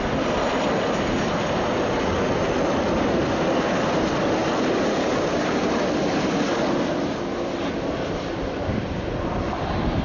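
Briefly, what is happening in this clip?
Airbus A330-200 twin-engine jet airliner on final approach to landing.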